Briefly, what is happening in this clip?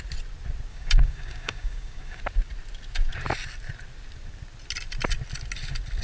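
Mountaineering gear being handled on a climb: scattered metallic clinks and knocks of climbing hardware and an ice axe, with rustling of clothing, over wind rumble on the camera microphone.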